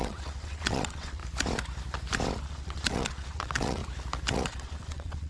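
A chainsaw's recoil starter being yanked again and again, about once every three-quarters of a second, over a steady low rumble, the engine failing to catch.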